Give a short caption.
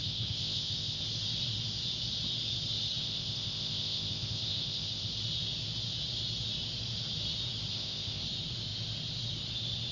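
Cicadas calling in a steady, continuous chorus, Neotibicen pruinosus (scissor grinder) and Neotibicen tibicen (swamp cicada), a high buzzing drone that never breaks.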